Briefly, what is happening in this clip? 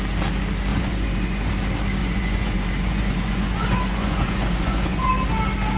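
A steady low rumbling hum.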